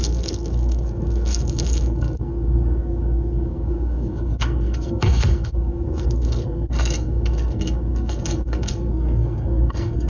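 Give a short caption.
Close-up chewing, biting and tearing of a slice of crusty gluten-free rice bread, over a faint steady low hum. A few louder bites and tears are spread through.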